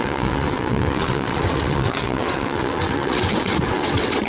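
Hands handling the packed accessories in a cardboard box: a few short clicks and rustles as a small plastic bag of parts is picked up, over a steady background hiss.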